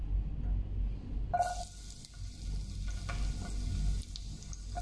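Chopped garlic hitting hot cooking oil and sizzling. The hiss starts suddenly about one and a half seconds in and carries on steadily, with small crackles.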